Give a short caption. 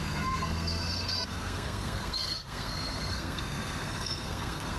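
Busy street ambience: steady traffic noise with short horn toots now and then, and voices in the background.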